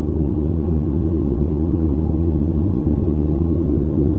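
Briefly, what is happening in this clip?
Steady low drone of a Boeing 737 in flight, engine and airflow noise heard inside the passenger cabin.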